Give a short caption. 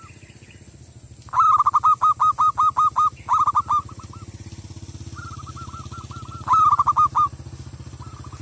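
Zebra dove cooing: rapid staccato trains of coos.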